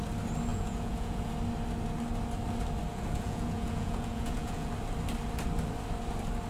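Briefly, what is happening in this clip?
Auxiliary diesel engine of a Van Hool AG300T trolleybus, heard from inside the passenger cabin.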